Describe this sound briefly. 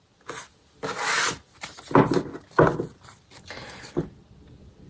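Tarot cards handled on a tabletop: papery sliding and shuffling rustles.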